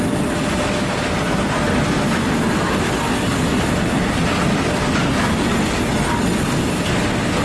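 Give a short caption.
Long freight train of covered hopper wagons rolling past at steady speed: a continuous rumble of steel wheels on the rails with faint scattered clicks, holding level throughout.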